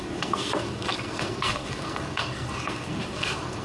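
Plastic fork stirring instant fried noodles in a cup, clicking and scraping against the cup wall in a run of about a dozen irregular sharp ticks, over a steady low hum.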